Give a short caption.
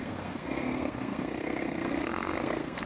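2021 Gas Gas MC450F's single-cylinder four-stroke engine running under load while the dirt bike is ridden, the throttle opening and closing so the engine note keeps rising and falling.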